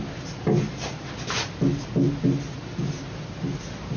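Marker pen writing on a whiteboard: a string of short, irregular strokes as letters and symbols are drawn.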